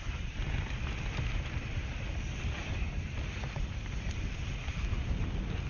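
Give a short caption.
Wind rumbling on a bike-mounted action camera's microphone during a mountain-bike descent, with tyres rolling over dirt and dry leaf litter. A few sharp clicks and ticks from the bike and trail come through.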